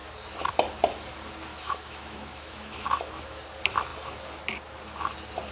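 Hands kneading stiff samosa dough of flour, oil and water in a stainless steel bowl: about ten irregular, short squishes and slaps as the dough is pressed and folded, over a steady low hum.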